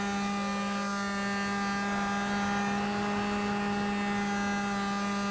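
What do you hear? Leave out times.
Hawking 2826 2200 Kv brushless outrunner motor spinning a 6x4 APC pusher propeller on an AXN Floater-Jet RC plane, heard close up from the onboard camera.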